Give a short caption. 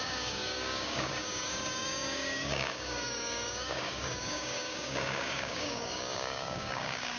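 Nitro RC helicopter in aerobatic flight: its glow engine and rotor keep rising and falling in pitch as the throttle and blade pitch change through the manoeuvres.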